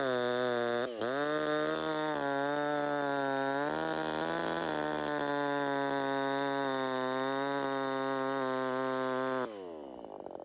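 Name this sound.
chainsaw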